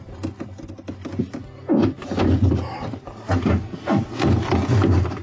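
Plastic air tower panel in a refrigerator freezer clicking and knocking as its side clips are pressed in and it is worked loose from the back wall. Irregular clicks and knocks start about one and a half seconds in.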